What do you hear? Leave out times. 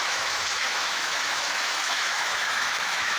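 Heavy rain pouring down, a steady hiss of rain on concrete and plants.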